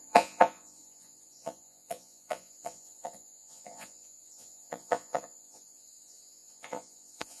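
A hand tool delivering a run of irregular chopping blows, about a dozen strikes, the first two the loudest, over a steady high-pitched insect drone. The sound cuts off suddenly near the end.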